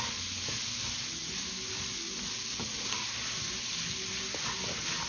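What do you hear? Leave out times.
Chopped onions, celery and peppers sizzling in a hot Dutch oven as they are stirred, with a few light clicks of the spoon against the pot.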